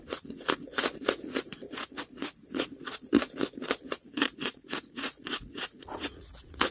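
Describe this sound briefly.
Lump charcoal crunched and chewed in the mouth.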